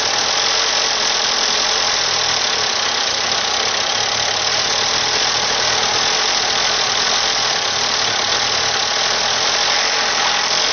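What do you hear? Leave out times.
VW/Audi 1.8-litre turbo four-cylinder engine running steadily with the valve cover off and the camshafts and chain exposed. It is running with little or no oil pressure, which the owner puts down to a bad oil pump or a sludged-up bottom end.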